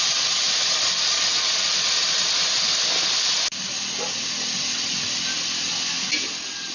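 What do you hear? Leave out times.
Chicken and sliced green papaya sizzling loudly in a hot wok of oil as the papaya is tossed in by hand.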